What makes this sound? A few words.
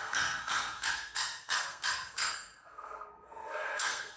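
hammer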